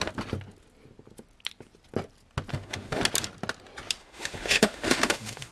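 Thin clear plastic clamshell tray of wafer cakes being handled and opened. It gives crinkling, crackling plastic in several short bursts, with a quieter stretch about a second in.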